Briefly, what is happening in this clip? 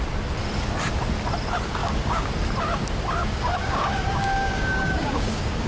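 A rooster crowing.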